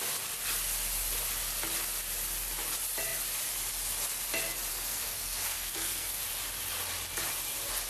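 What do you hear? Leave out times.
Tomatoes and onions sizzling in oil in a metal kadai while a spatula stirs them, its strokes scraping and tapping against the pan.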